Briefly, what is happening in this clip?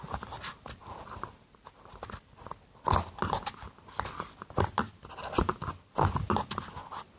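Handling noise of cardboard packaging and small metal vape-tank parts: irregular rustling, crinkling and clicking in three spells, with a few sharp clicks.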